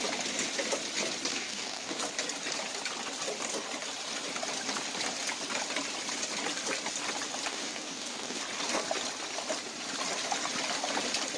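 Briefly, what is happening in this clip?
Hail falling with rain, a dense steady patter of stones striking the pavement with many sharp clicks.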